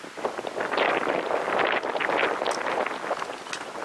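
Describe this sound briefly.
Footsteps crunching and scuffing irregularly on dry, gravelly ground, with brittle mesquite branches crackling and rustling as a person pushes through the brush.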